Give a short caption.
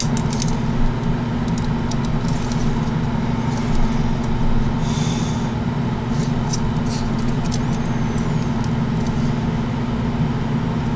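Plastic model kit parts clicking and rattling as the assembled figure is turned and handled.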